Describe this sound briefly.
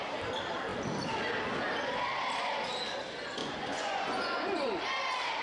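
Basketball dribbled on a hardwood gym floor during play, over the chatter and shouts of players and spectators, echoing in a large gym.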